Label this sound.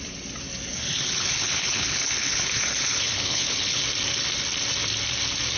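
frying pan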